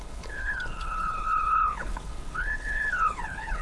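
Elk calling: two long, high whistled calls. The first is held nearly level for about a second and a half. The second rises, then wavers and falls in steps toward the end.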